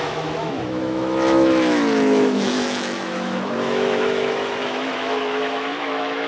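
NASCAR stock car's V8 engine running hard. It is loudest about one and a half seconds in, where its pitch rises and then drops, and then runs on at a steadier note.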